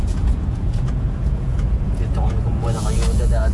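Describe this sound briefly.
Car cabin noise while driving: a steady low rumble of engine and road heard from inside the moving car.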